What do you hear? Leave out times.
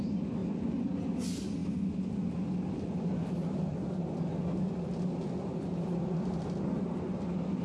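Moderus Gamma low-floor tram running, heard from inside the passenger compartment.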